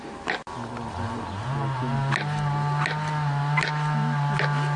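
Knife chopping on a wooden cutting board: five sharp knocks, the last four about three-quarters of a second apart, over a steady low drone.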